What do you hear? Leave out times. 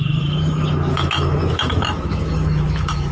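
Empty glass bottles clinking against each other as they are sorted and stacked by hand.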